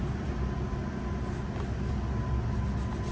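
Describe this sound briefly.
Graphite pencil scratching across paper in runs of quick, repeated sketching and shading strokes, over a steady low hum.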